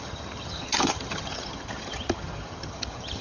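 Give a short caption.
A cardboard pet carrier being handled as its top flaps are worked open.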